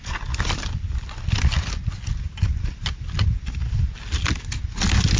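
Dry leaf litter, twigs and stones rustling and crackling as they are stepped on and handled, with irregular clicks and a sharp snap about four and a half seconds in; a longer, louder rustle follows about five seconds in.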